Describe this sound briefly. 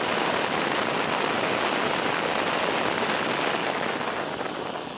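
Electric hammer drill (810 W) spinning a BIC pen jammed into a cassette's reel hub, rewinding the tape at high speed.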